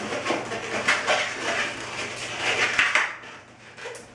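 Latex modelling balloons rubbing and squeaking against each other as they are twisted and handled, in an irregular run of scratchy squeaks.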